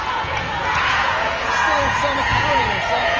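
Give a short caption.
Gym hall chatter: many girls' voices talking and calling over one another.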